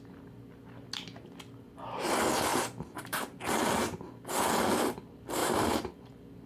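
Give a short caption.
Close-up eating sounds.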